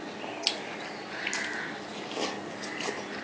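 Close, wet mouth sounds of a person eating soft ripe papaya: squishy chewing and lip smacks, with a few sharp clicks, the loudest about half a second in.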